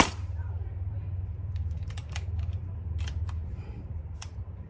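An air rifle fires a single shot, a sharp crack about a quarter of a second in. Over the next few seconds comes a run of light metallic clicks as the action is cycled to load the next pellet.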